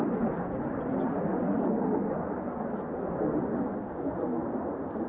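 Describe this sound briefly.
Mitsubishi F-2B fighter's single F110 turbofan rumbling with a crackling, irregular roar as the jet passes and climbs away.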